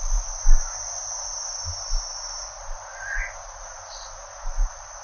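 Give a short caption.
A chorus of cicadas: a dense, steady high buzz, with brief bird chirps here and there and scattered low thumps.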